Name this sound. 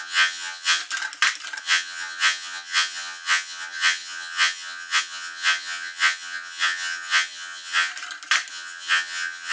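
drop hammer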